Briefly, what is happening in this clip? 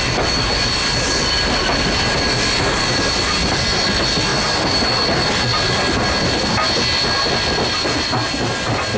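Passenger train behind Tangshan-built steam locomotive #3025 rolling past, its wheels clicking over the rail joints with a steady high wheel squeal. The sound fades as the train moves away.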